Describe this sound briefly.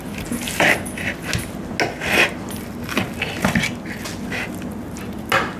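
Knife and fork clicking and scraping against a plate while cutting into a grilled bone-in ribeye steak: irregular sharp clinks.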